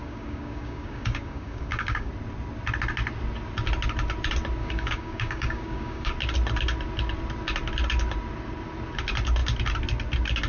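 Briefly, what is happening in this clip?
Typing on a BM43 40% mechanical keyboard fitted with Ms Piggy switches.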